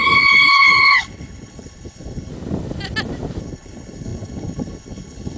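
A loud, high, steady shriek from a person's voice, held for about a second and a half and dropping in pitch as it cuts off. After it, wind rumbles on the microphone, with a brief faint squeak about midway.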